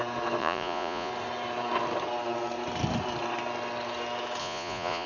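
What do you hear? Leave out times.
Electric hand mixer running steadily, its beaters whipping cream cheese and sugar in a glass bowl, with a few light knocks along the way.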